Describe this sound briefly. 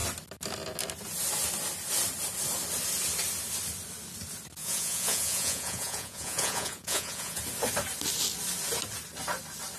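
A cat grooming itself, licking its paw and face: soft wet licking and rubbing with many small tongue clicks.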